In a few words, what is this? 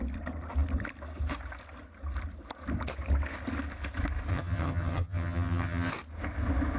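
surf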